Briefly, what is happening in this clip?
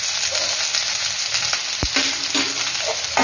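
Shallots, green chillies and ginger sizzling steadily in a little oil in an aluminium kadai.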